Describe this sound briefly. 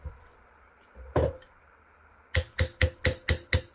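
Rapid metal-on-metal tapping on a Mercury marine distributor.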